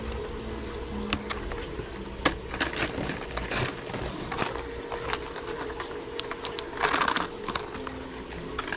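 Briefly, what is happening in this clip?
Plastic-packaged minnow lures being handled and hung on display pegs: scattered clicks and taps.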